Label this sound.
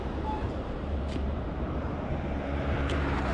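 wind noise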